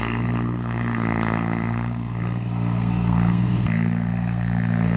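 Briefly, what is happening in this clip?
Diesel engine of a Komatsu hydraulic excavator working while digging and loading soil into a dump truck. It first runs as a steady low drone.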